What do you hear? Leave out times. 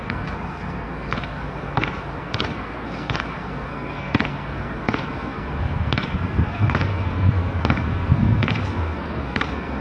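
Basketball being dribbled on an outdoor asphalt court.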